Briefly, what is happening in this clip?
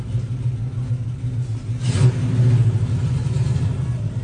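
AMC Javelin's engine idling with a pulsing exhaust rumble as the car creeps past at low speed.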